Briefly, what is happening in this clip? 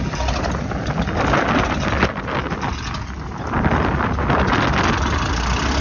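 Strong wind buffeting the microphone over the steady running of a small trawler's engine.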